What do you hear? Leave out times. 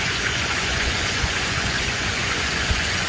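Steady, even hiss of running water, with a few faint low thumps.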